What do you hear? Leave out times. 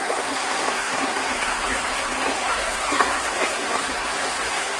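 Shallow stream flowing and trickling over rocks, a steady even rush of water.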